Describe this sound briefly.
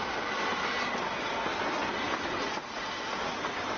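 Snaefell Mountain Railway electric tramcar running along the track toward the listener, giving a steady rolling rail noise.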